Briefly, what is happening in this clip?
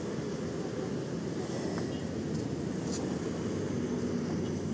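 Street traffic: a steady rumble of passing vehicles.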